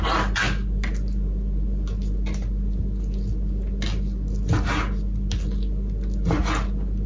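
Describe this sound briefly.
Kitchen knife cutting raw chicken breast into chunks on a plastic cutting board.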